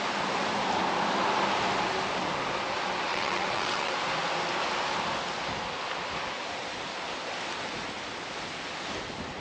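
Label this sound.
wind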